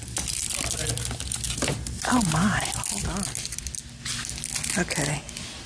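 Cellophane product packaging crinkling and crackling in short bursts as it is handled, with a brief murmur of a woman's voice in the middle.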